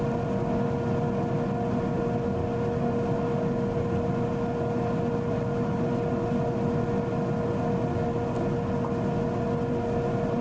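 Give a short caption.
Electric train running steadily, heard from on board: a continuous rumble of running gear with a constant electrical hum tone on top.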